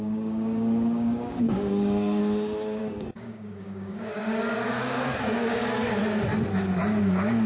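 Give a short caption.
Rally car engines revving hard and changing gear as the cars pass one after another at full speed, about three passes in all, each rising and falling. A few sharp pops are heard between gear changes.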